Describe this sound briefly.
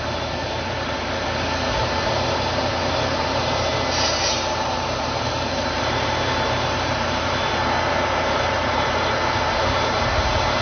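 Table saw running steadily, a whirring hum with a rasping edge from the oak being cut.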